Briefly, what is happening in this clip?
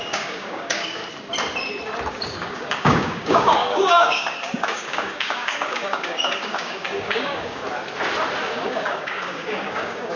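Table tennis balls clicking off tables and bats at many tables across a busy hall, scattered irregular ticks, over a constant murmur of voices.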